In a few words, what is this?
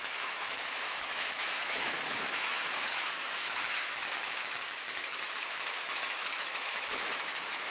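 fireworks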